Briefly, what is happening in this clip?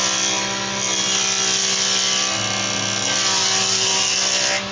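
The 7-inch circular saw blade of a multifunction woodworking machine rips a heavy wooden door-frame beam lengthwise. The motor runs steadily while the cutting noise comes and goes as the board is pushed through in stretches.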